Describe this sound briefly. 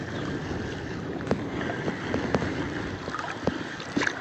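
Shallow sea water lapping and sloshing.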